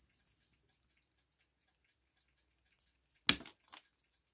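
Side-cutting pliers bite through the pot-metal pinion hub of an old Westclox 66 clock wheel with one loud, sharp snap about three and a half seconds in, then a smaller click. The hub is being crushed apart to free the hardened pivot wire inside.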